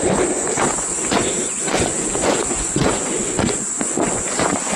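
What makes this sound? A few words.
footsteps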